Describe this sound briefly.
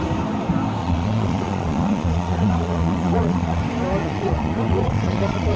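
Steady engine and road noise of a moving car heard from inside the cabin, with people's voices talking over it.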